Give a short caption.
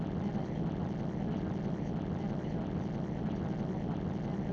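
A steady, unchanging droning noise with no breaks, heaviest in the low range: the masking sound track of a subliminal recording.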